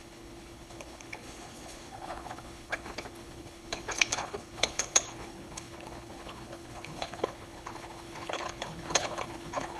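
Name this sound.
handling parts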